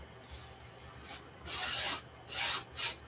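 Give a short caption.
Paintbrush loaded with acrylic paint scraping and swishing across a stretched canvas, in three runs of quick short strokes with brief pauses between them.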